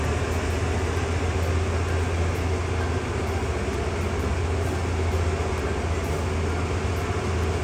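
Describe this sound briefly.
Passenger train running along the track: a steady low rumble with the even noise of the moving carriage.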